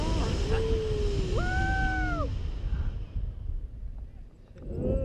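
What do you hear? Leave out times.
Wind buffeting an action camera's microphone in tandem paragliding flight.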